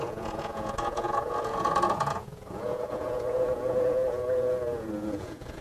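Y-axis bed of a Wanhao Duplicator 9 3D printer pushed back and forth by hand, with the motor unpowered: the toothed belt, the pulleys and the stepper motor turn, and each stroke gives a whirring tone. There are two strokes, the second lower in pitch. The bed is being run by hand to check that the newly tensioned belt tracks in the centre of the idler pulley.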